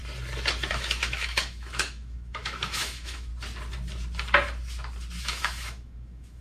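Paper and envelope rustling and crinkling as a piece of mail is opened and its contents handled, with a few sharp clicks, over a steady low hum.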